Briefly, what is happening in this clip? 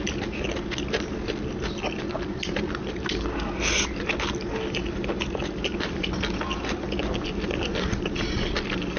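Close-miked chewing and biting of food, with many small sharp mouth clicks scattered irregularly throughout.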